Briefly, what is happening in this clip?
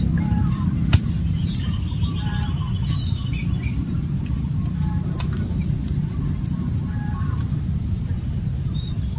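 Outdoor ambience.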